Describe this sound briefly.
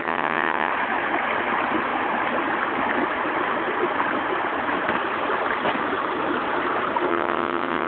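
Creek water running steadily over rocks: an even, unbroken rushing with no distinct splashes.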